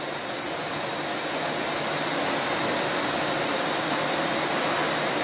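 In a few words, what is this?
machine noise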